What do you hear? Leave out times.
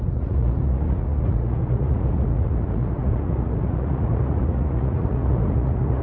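SpaceX Super Heavy booster's Raptor engines firing in a static fire test on the launch mount.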